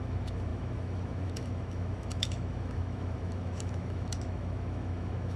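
Short sharp plastic clicks and taps as a small black plastic video light housing and its metal shoe mount are handled: about seven clicks, the loudest a little under halfway. A steady low hum runs underneath.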